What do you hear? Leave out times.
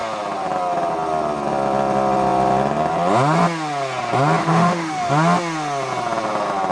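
Vintage Montgomery Ward 2.1 cubic inch two-stroke chainsaw, just pull-started and running free with no bar or chain fitted.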